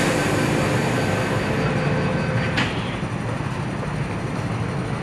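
MTR Tsuen Wan Line train's doors and platform screen doors closing. A warning tone sounds with a hiss at the start and runs for about three seconds, then the doors shut with a knock. The stationary train hums low and steady underneath.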